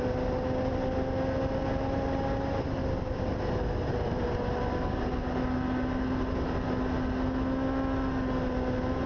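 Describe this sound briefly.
Sportbike engine running hard at speed under heavy wind rush. Its pitch holds steady through the curves.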